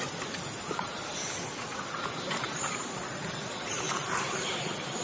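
Steady outdoor background noise with faint scattered high chirps, and one sharp click about a second in.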